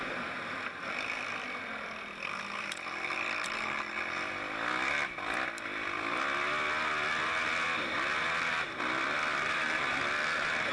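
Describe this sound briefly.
Off-road vehicle engine heard from on board, revving up and down as it is ridden hard over sand, with heavy wind and rush noise.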